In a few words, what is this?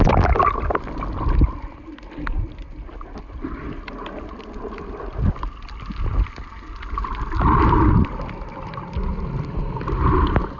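water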